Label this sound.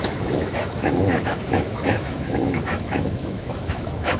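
dog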